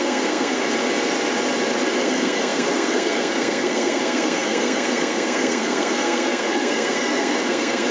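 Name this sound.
lathe cutter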